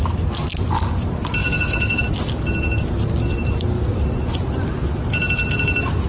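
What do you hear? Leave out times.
A squirrel chewing and cracking peanuts, with irregular short crunches and nibbling clicks.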